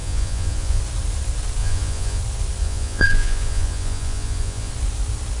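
Red ramshorn snail's rasping tongue scraping the inside of a small glass light-bulb globe, picked up as vibration of the glass: one sharp click a little past halfway that rings briefly at the globe's own pitch, with a much fainter ping about a second before. A steady low rumble lies underneath.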